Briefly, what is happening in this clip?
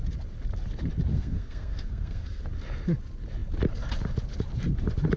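Hardtail mountain bike rattling and knocking as it rolls fast down a rough, damp dirt trail, with a steady low rumble from the tyres and many irregular knocks over bumps.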